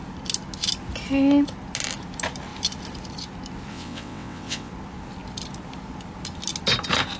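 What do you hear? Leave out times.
Metal binder ring mechanism being handled and taken apart: scattered metallic clicks and clinks of the rings.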